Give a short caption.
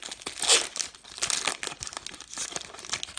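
Plastic wrapper of a 2018 Panini Diamond Kings trading-card pack being torn open and crinkled by hand.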